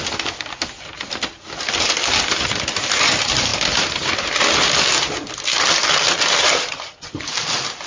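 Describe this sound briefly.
Packing paper in a sneaker box crinkling and rustling as it is handled and pulled away from the shoes, in bursts with a few short pauses.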